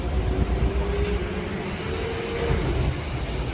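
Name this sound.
vehicle engine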